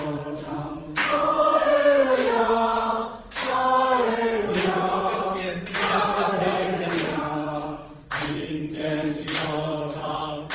埔里國小, Nantou County - Vocal exercises
Elderly choir, Vocal exercises